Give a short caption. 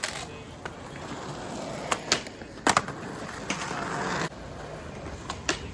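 Skateboard wheels rolling on concrete.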